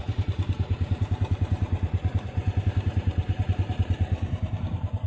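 Honda Astrea Legenda 2's 96 cc single-cylinder four-stroke engine idling steadily, an even rapid putter of about ten beats a second.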